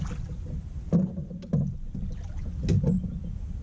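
Wind rumbling on the microphone, with a few dull knocks and clunks against a plastic fishing kayak about a second in, near two seconds and around three seconds, as a landing net and a small bass are handled at the boat's side.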